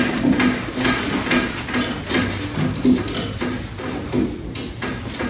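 A cloth wiping across the painted panel of a car door, rubbing back and forth in short strokes about twice a second, clearing off the slurry left by 3000-grit wet sanding.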